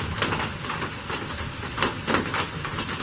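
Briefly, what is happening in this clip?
A bristle chip brush stroking epoxy onto the inside of a wooden tankard: many quick, irregular scratchy strokes.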